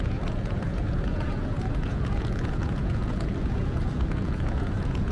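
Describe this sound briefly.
Rainy city street ambience: a steady low rumble of traffic with indistinct voices and many small ticks, like raindrops.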